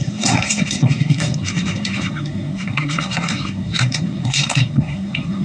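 Marker pen writing on tape over a plastic bucket lid: many short, faint strokes and small clicks, over a steady low hum.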